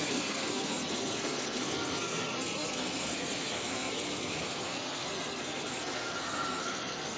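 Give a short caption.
Ginger washing machine running: water pouring and splashing over the motors as a dense steady rush of noise.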